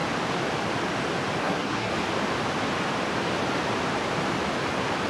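Steady rushing of flowing water from a river or stream, an even hiss with no breaks.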